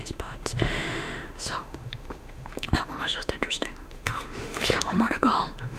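Close whispered talking into a microphone, with short mouth clicks between words and a breathy stretch about half a second in.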